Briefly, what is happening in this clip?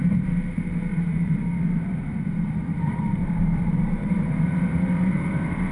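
BMW 335xi's twin-turbo straight-six running hard at track pace, heard from inside the cabin over tyre and wind noise.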